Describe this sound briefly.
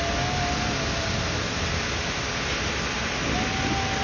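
Underwater ambience.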